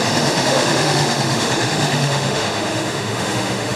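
A pack of USRA stock cars' V8 engines running at racing speed, several engines droning together steadily.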